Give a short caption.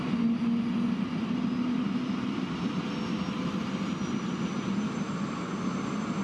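Aérospatiale AS350 B3 Ecureuil helicopter running on the ground, its single turboshaft engine and main rotor turning steadily.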